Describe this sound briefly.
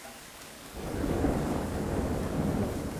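Steady rain falling, with two claps of thunder.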